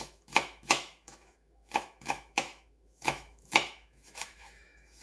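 Kitchen knife chopping onion on a plastic cutting board: about ten sharp knocks in small groups of two or three, with short pauses between groups.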